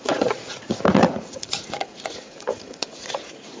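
Small plastic clicks and scrapes as a trim tool pries a wiring-harness retainer out of its mount in the engine bay, with a louder clack about a second in.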